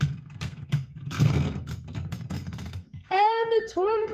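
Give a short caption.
Two Beyblade spinning tops are launched into a plastic stadium bowl and spin against each other: a steady low whirr with many quick clicks and knocks as they collide.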